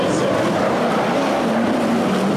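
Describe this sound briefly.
A field of sprint cars racing on a dirt oval, their V8 engines loud and continuous, several engine notes rising and falling in pitch as the cars go through the turns and pass by.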